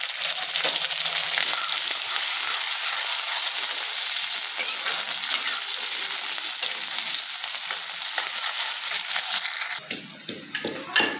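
Sliced onions sizzling in hot oil in an aluminium kadai, stirred with a metal ladle, a steady hiss with faint scraping ticks. About ten seconds in the sizzle cuts off suddenly, leaving a few light knocks.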